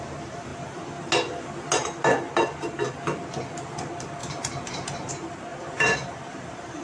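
A steel spoon knocks and scrapes against a pan of minced meat. There are a few sharp clinks between about one and three seconds in, then lighter ticks, and one loud ringing clink about six seconds in.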